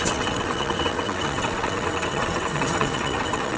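Metal lathe running with its chuck spinning during external thread cutting with an indexable threading insert: a steady machine hum with a high, even whine, and a sharp click about a third of a second in.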